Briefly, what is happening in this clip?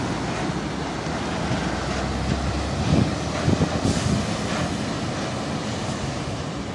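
MAN TGS 33.430 side-tipper truck's diesel engine running steadily as the rig drives slowly past.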